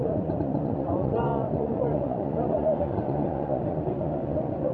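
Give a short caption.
Busy street noise: steady traffic rumble with people's voices talking in the background throughout.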